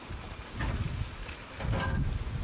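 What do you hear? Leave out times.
Metal grill tongs handling foil-wrapped spareribs on a cast-iron grill grate: aluminium foil crinkling and rustling, with irregular clicks and clacks of the tongs against the packets and grate.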